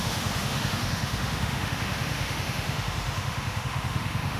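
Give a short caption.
Road traffic on a rain-wet road: cars and a bus passing, their tyres hissing on the wet asphalt, over a steady low rumble.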